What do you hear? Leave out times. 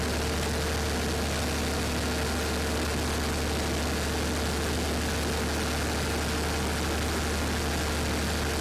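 Diesel generator set in a railway power car running steadily.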